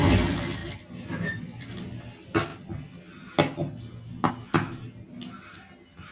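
Sewing machine running a short stretch of stitching, stopping about a second in. Then a few sharp, separate clicks: scissors snipping the threads.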